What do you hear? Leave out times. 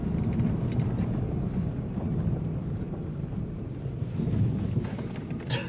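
Pickup truck driving on a dirt mountain road.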